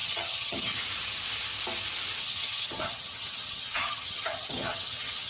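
Chicken pieces sizzling in a little coconut oil in a nonstick wok, stirred with a wooden spatula that scrapes and knocks against the pan several times. The sharpest knock comes about three and a half seconds in.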